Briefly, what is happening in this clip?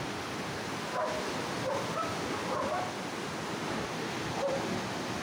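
A steady rush of sea surf washing over rocks.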